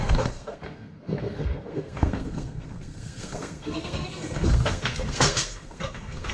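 Boer goats bleating, a few quavering bleats, with low thumps scattered between them.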